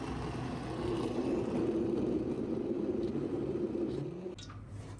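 Electric blender running, grinding tomatoes and onions into a paste, then switched off suddenly about four and a half seconds in.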